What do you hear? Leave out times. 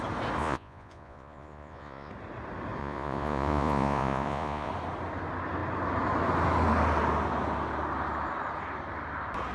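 Fast road traffic on a 60 mph road: about five vehicles pass one after another, each swelling up and fading away.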